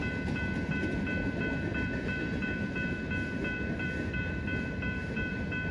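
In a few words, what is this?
freight train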